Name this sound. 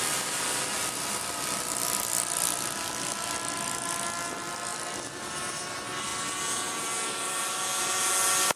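model aircraft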